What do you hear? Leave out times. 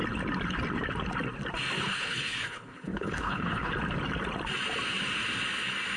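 Scuba diver breathing through a regulator underwater.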